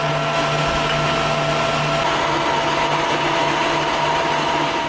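Zonestar Z8PM4 Pro 3D printer running: a steady whir of its cooling fans, with one sharp click about a second in. About two seconds in a steady higher tone joins as the extruder motor slowly feeds filament through the hot nozzle.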